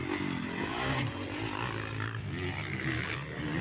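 Motocross dirt bike engines revving and easing off, the pitch rising and falling again and again as the bikes take the jumps.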